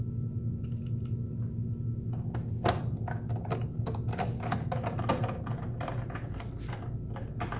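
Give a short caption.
Hand screwdriver driving small screws into push pins and rubber grommets in a motorcycle's plastic tail cowl.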